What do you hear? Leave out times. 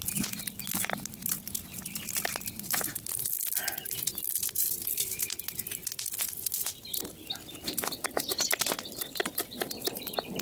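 Wood campfire burning strongly, crackling and popping: a dense, irregular run of sharp snaps.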